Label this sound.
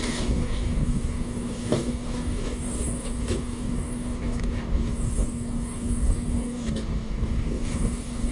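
excavator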